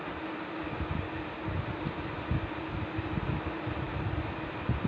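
Steady room noise: a constant low hum under an even hiss, with irregular low rumbling bumps throughout.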